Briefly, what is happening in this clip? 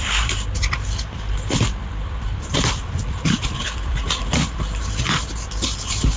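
Cardboard shipping box being opened by hand: scattered knocks and taps on the carton, with rustling and tearing as the taped flaps are pulled open and the inner box is lifted out.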